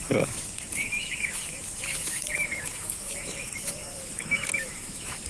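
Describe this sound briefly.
Small birds chirping in short scattered calls in the background of quiet outdoor ambience.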